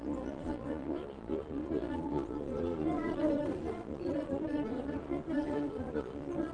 A lousy accordion player disturbing the beautiful view of hills surrounding Ronda. Birds, tourists and women playing with their children. Recorded with Zoom H2n.